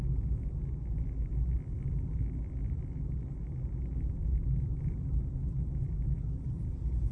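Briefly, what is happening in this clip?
A car driving along a town street.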